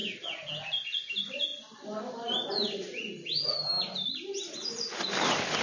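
Small birds chirping in the background: repeated short, high chirps that slide downward, including a quick run of them in the first half. A short burst of rustling noise comes near the end.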